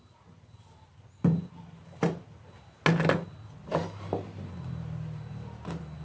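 A handful of sharp wooden knocks and clacks as glued mitred moulding pieces and a plastic glue bottle are handled and set down on a wooden workbench, a few close together near the middle. A low steady hum comes in about halfway through.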